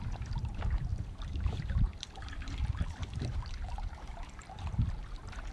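Small waves lapping against a bass boat's hull, with an uneven low wind rumble on the microphone and faint scattered clicks, one sharper tick about two seconds in.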